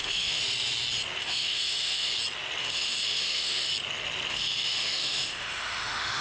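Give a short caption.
Multiplaz 3500 water-vapour plasma torch hissing as it heats a cast-iron joint for brazing.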